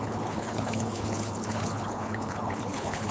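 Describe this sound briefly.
Stand-up paddle strokes in calm water.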